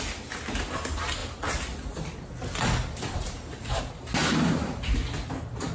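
Handling noises as household items are moved about: a few dull knocks and bumps with rustling between them, the loudest about two and a half, four, and five and a half seconds in.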